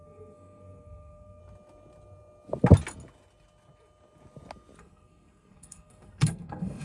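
Semi truck's dashboard warning buzzer sounding with the key on: one steady held tone that stops about six and a half seconds in. Knocks and clicks of handling in the cab cut across it, the loudest about three seconds in and another just as the tone stops.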